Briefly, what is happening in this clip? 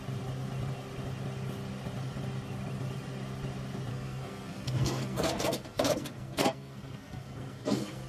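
Hitachi ZX70 7-ton excavator's diesel engine running steadily under hydraulic load as the boom and bucket are worked.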